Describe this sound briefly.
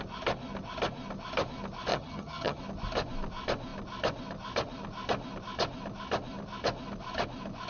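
Epson Expression Home XP-4205 inkjet printer printing a test page.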